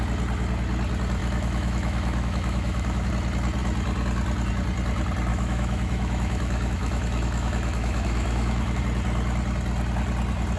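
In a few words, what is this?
tractor engine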